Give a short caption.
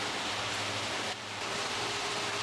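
Steady rush of running water over a low machine hum.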